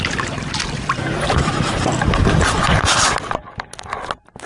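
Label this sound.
kayak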